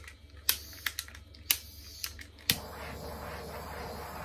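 A handheld torch being readied with several sharp clicks, then one loud click about two and a half seconds in as it lights and burns with a steady hiss.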